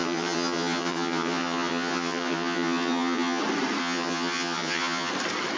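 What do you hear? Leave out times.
A steady rushing background noise, swelling slightly now and then, with faint light crackles of dry leaves and twigs.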